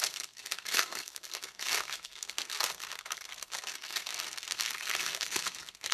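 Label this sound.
plastic bag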